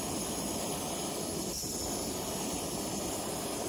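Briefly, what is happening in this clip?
Gas cooker burner running under a kettle, a steady, even hiss.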